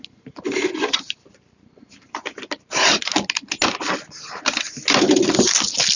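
A cardboard trading-card box being handled and its plastic wrap slit with a utility knife, then the wrap torn and crinkled off. Scattered scrapes and clicks at first, growing into a dense, louder crackling of plastic over the last couple of seconds.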